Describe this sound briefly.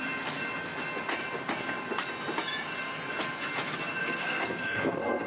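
A freight train of empty intermodal well cars rolling steadily past, its steel wheels clattering over the rail joints. Steady high-pitched ringing tones sound over the rumble throughout.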